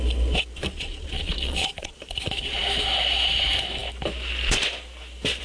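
Handling noise from a small camera being moved about: rubbing and scraping on the microphone with several sharp knocks, over a low hum that comes and goes.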